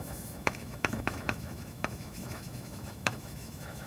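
Chalk writing on a blackboard: a few faint, short taps and scrapes of the chalk, several close together in the first half and one more near the end.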